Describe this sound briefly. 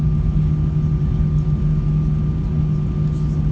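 Cabin noise of an Airbus A320-232 taxiing: a steady low hum from the idling IAE V2500 engines and air conditioning, with a faint steady whine and a few light clicks and knocks.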